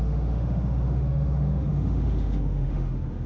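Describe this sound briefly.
1932 Ford Model B four-cylinder engine, heard from inside the cab.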